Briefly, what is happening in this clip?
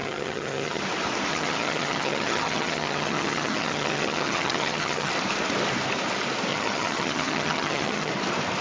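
Water spilling over a small concrete weir into a canal: a steady rushing splash.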